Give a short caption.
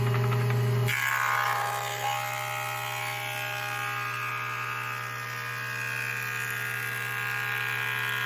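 1951 Delta 13x5 planer with its original motor humming steadily.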